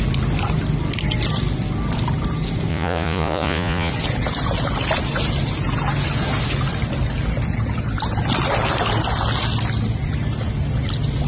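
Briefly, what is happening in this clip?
Water running steadily, with a few light clicks and knocks scattered through it.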